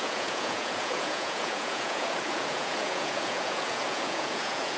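Steady rush of a shallow rocky river flowing over stones and small rapids.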